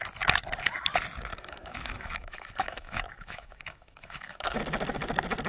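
Crackling clicks, knocks and sloshing picked up by a waterproof camera being handled in the water at a landing net, as a tiger muskie is netted. A denser rattle sets in about four and a half seconds in, and the sound cuts off suddenly at the end.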